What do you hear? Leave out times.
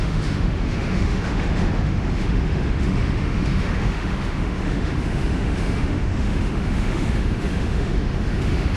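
Freight train of covered grain hopper cars rolling past close by: a steady rumble of wheels on rail, with irregular clicks as the wheels cross rail joints.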